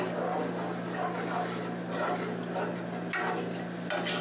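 A wooden spoon stirring a thin chicken-stock sauce in a metal pot, swishing through the liquid and knocking against the pot a few times with sharp clacks, the loudest about three seconds in.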